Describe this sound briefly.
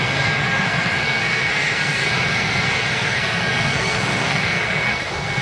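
Aircraft turbine engines running steadily: a low drone with a high, steady whine over it, from the MD-83 airliner's turbofans taxiing and a C-130 turboprop passing overhead.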